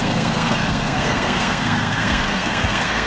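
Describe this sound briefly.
Eurocopter EC135 police helicopter flying low past: steady rotor and turbine noise.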